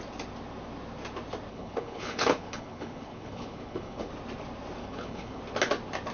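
Cardboard box and plastic packaging being handled and opened: scattered rustles and taps, a louder crinkling scrape about two seconds in, and a quick cluster of knocks near the end.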